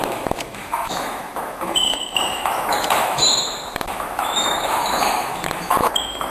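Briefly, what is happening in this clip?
Table tennis rally.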